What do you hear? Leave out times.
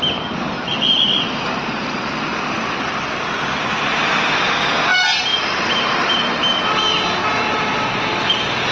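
Dense slow-moving highway traffic, with trucks, buses, cars and motorcycles running in a jam, and vehicle horns tooting many times in short blasts over a steady engine and tyre din.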